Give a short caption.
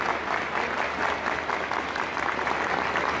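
Football stadium crowd applauding, with sharp hand claps close by at a quick, fairly even pace over the general clapping.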